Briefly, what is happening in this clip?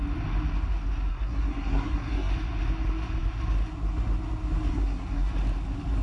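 Small motorized watercraft running at speed across open water: a steady engine drone that rises and falls slightly in pitch over a heavy low rumble of wind and water.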